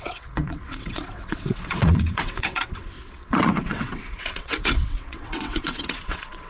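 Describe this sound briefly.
Water poured from a plastic jerrycan into a metal kettle, with sharp clinks and knocks as the kettle and its lid are handled.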